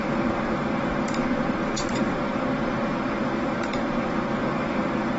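A few faint, scattered clicks from a computer mouse and keyboard over a low, steady room hum.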